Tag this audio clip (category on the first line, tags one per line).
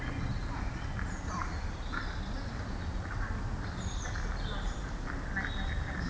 Soundscapes > Nature
artistic-intervention
natural-soundscape
phenological-recording
weather-data
raspberry-pi
modified-soundscape
sound-installation
soundscape
data-to-sound
nature
field-recording
Dendrophone
alice-holt-forest